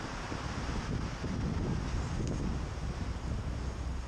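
Airflow buffeting the camera microphone of a paraglider in flight: a gusty, uneven low rumble of wind noise.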